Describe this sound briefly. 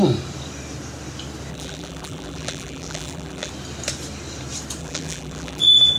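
A person eating ramen noodles with chopsticks.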